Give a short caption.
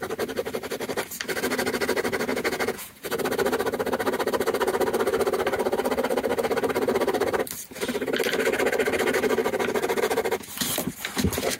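Ballpoint pen scratching across sketchbook paper in quick, repeated hatching strokes, in stretches broken by short pauses.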